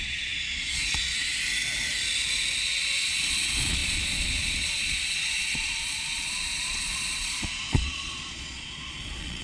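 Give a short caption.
Zip-line trolley pulleys running fast along a steel cable, a steady high whirring hiss, with wind buffeting the microphone in gusts.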